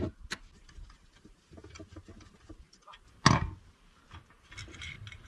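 Small metal clicks and knocks of a Suzuki K90 carburetor being handled and taken apart over a stainless steel tray, with two sharp knocks at the start and one loud clank about three and a half seconds in.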